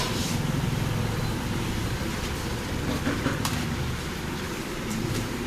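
Steady low rumble of a motor vehicle's engine running close by, with light handling sounds as a wet banana leaf is wiped on the table.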